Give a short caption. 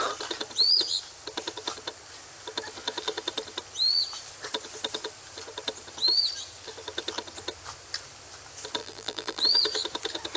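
Labrador puppies' claws and paws pattering and scratching on concrete in quick, irregular clicks.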